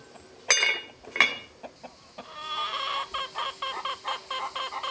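The lid of an enamelled cast-iron casserole clinks down onto the pot twice in the first second and a half. Then a hen clucks rapidly and evenly, about four clucks a second.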